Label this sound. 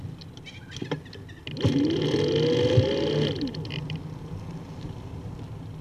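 tricycle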